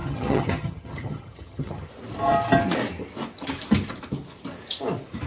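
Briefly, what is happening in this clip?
Old steam boiler sections knocking as they come apart.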